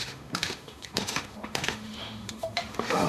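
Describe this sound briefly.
Eating sounds at a meal: chewing and crunching, with repeated sharp clinks and knocks of dishes and utensils.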